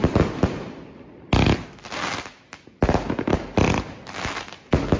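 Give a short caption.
Fireworks going off in several volleys of rapid, sharp bangs, with short breaks between the volleys.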